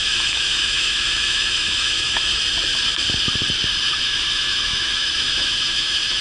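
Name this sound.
background noise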